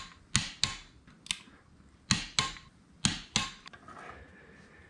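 Sharp metallic clicks from a socket wrench working a bolt on the transmission case's bearing retainer, about eight in uneven pairs over the first three and a half seconds. They are followed by softer handling noise from the case.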